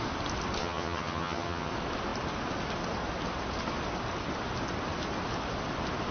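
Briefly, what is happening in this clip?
Steady rain falling: an even hiss with many single drops ticking through it.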